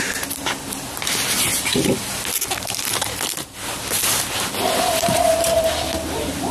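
Irregular crinkling and clicking of a shrink-wrapped plastic Blu-ray case being handled, coming in clusters with a short pause about three and a half seconds in.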